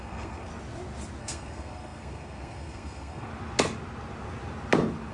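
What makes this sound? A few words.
knocks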